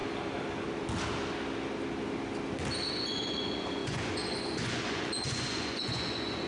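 A basketball dribbled on a hardwood court, the bounces ringing in a large hall. Short high sneaker squeaks on the wooden floor come several times in the second half.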